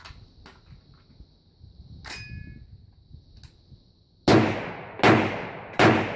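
Three rifle shots from an AR-15 chambered in 350 Legend with a two-port muzzle brake, fired about a second apart, each followed by a ringing echo. A short metallic clack comes a couple of seconds before the first shot.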